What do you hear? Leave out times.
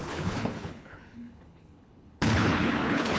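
A 5-inch firework mortar shell goes off inside a microwave oven.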